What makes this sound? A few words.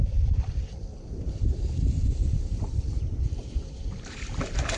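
wind noise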